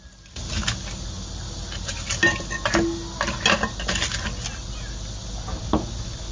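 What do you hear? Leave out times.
Kitchen handling sounds: scattered light knocks and clinks of food and utensils against a cooking pot.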